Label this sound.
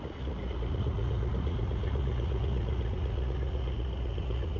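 diesel truck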